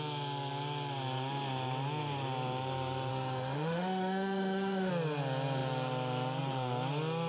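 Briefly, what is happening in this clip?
Two-stroke chainsaw running hard while cutting into a felled tree trunk.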